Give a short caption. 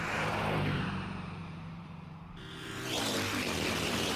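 A motor vehicle running with a steady low hum.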